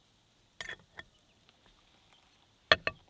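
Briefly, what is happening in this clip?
Knocks and clinks of a pie slice being served with a metal pie server and a plate.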